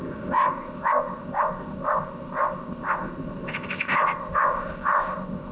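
A Russian hound barking in a run of about nine short barks, roughly two a second with a brief pause midway. This is the hound giving voice as it works a hare's trail. A short burst of rapid clicking comes just before the last three barks.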